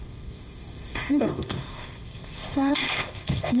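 Clinks and knocks of a metal Bundt pan and kitchen utensils being handled, starting about a second in, with one solid knock about three and a half seconds in. A woman's voice breaks in briefly a few times.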